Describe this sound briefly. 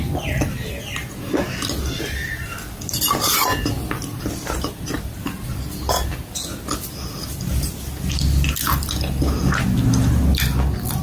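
A person chewing a crunchy snack mix of sev and peanuts with the mouth close to the microphone: irregular sharp crunches over a steady wet chewing sound.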